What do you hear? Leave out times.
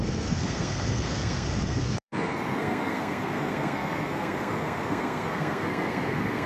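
Muddy floodwater of a flash-flooded wadi rushing in a steady, loud torrent.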